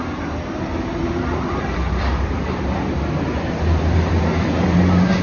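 Yellow Berlin U-Bahn train running past along an underground station platform: a steady rumble of wheels on rail with a low hum, growing louder over the last few seconds.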